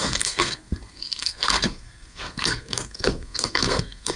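Fingers pressing and squishing a large black slime in its plastic tub, giving an irregular run of short crackles and pops.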